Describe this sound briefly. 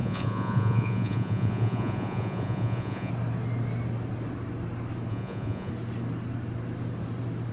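Hydraulic elevator running upward, its pump motor giving a steady, even low hum.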